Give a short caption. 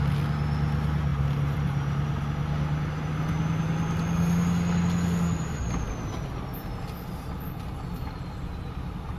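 Vehicle interior while driving slowly on a dirt road: steady engine hum with tyre and road noise.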